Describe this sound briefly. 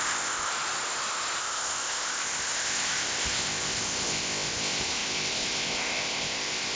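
Space audio presented as the sound of Saturn's rings (spacecraft radio data turned into sound): a steady rushing hiss like static.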